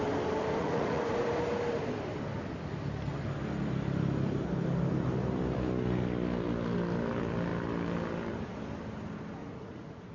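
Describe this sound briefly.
Mercedes-Benz coach's diesel engine accelerating as the bus pulls away, its pitch rising, dipping briefly.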